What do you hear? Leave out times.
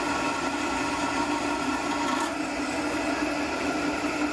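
Drill press running with its bit cutting into a steel railroad spike clamped in the vise.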